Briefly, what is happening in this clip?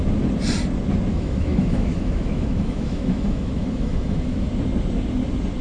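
LRT Line 1 light-rail train running between stations, heard from inside the carriage: a steady low rumble of wheels and motors.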